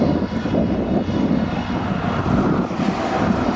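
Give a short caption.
Claas Jaguar self-propelled forage harvester running steadily under load, chopping windrowed grass and blowing it into a trailer alongside.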